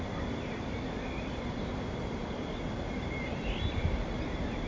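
Distant helicopter in flight: a steady low rumble, with a few faint high chirps now and then.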